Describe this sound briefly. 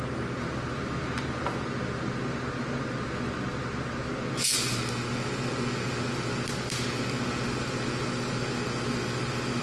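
A steady low electrical hum runs throughout.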